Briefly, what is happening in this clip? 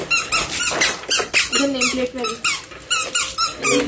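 Squeaking of hands and a wet cloth rubbing over a Bajaj Pulsar motorcycle's wet painted bodywork, in many short repeated strokes.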